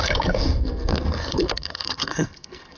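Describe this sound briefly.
Muffled underwater rumble and sloshing picked up by a camera held under the surface of the pond, with scattered knocks and scrapes against the camera's housing.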